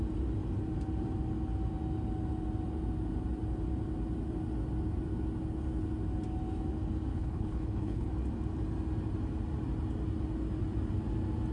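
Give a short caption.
Boeing 737 MAX 8's CFM LEAP-1B jet engines running in flight, heard inside the cabin by the window over the wing: a steady roar with a constant hum.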